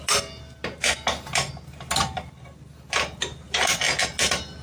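About a dozen irregular metallic clinks and knocks, a few ringing briefly, from metal motorcycle wheel-hub parts being handled and fitted.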